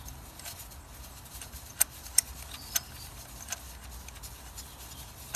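Scattered faint metallic clicks from a spark plug socket and extension as a new spark plug is threaded into the cylinder head by hand, over a steady low rumble.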